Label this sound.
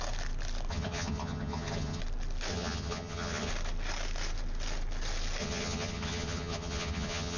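candle wrapping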